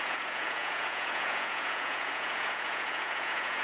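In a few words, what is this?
tractor engine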